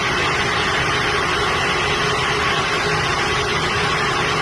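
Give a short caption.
Steady rushing noise of wind and ship machinery on a warship's open deck, even and unbroken.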